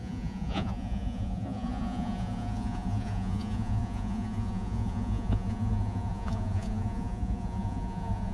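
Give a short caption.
Tracked excavator's diesel engine running steadily under work, with a higher whine that wavers up and down and a few sharp knocks as the bucket works the canal mud.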